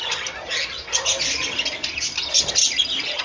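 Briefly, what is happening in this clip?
Caged budgerigars chirping and chattering continuously, with several louder, sharper squawks.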